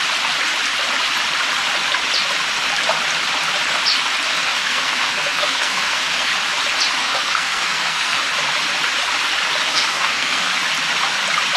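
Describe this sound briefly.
Small forest stream running steadily.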